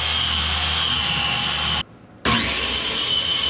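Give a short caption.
Corded circular saw cutting out a boat's rotted wooden floor.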